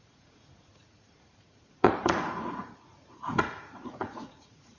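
Knocks and rattles of small metal parts on a wooden tabletop: one sharp knock about two seconds in, then a cluster of lighter knocks a second and a half later, as the distributor's sensor assembly and wiring are set down and the aluminium distributor housing is handled.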